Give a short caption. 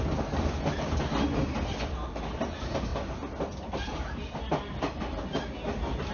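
Cabin running noise of a JR West 113 series electric train pulling out of a station: a steady rumble with scattered wheel clicks and knocks.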